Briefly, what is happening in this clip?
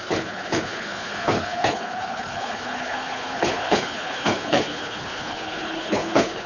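E231-series Joban Rapid electric train pulling out and gathering speed: its wheels clack over the rail joints in quick pairs as each car passes, under a motor whine that rises in pitch.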